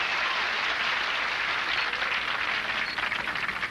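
Studio audience applauding, thinning out into more separate claps over the last couple of seconds.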